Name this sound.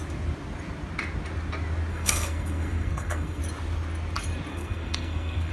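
oil lamps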